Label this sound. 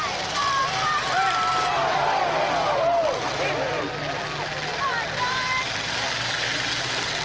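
car engines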